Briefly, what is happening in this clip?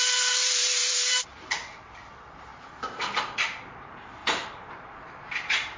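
Router spindle of a gantry-mounted woodworking machine running at high speed with a steady whine while cutting into a clamped wooden panel.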